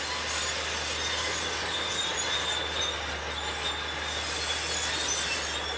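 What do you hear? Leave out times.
Caterpillar D6 crawler dozer working: a steady diesel engine under the squeal and clank of its steel tracks.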